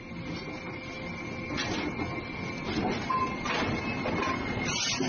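Metal clanking and scraping as a red-hot forged steel train wheel is worked on a steel jig, over a faint steady ringing tone. Several sharp knocks come in the second half.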